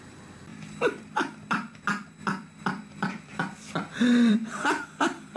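A man's voice in loud, sharp, evenly spaced bursts, nearly three a second, with a longer drawn-out cry about four seconds in.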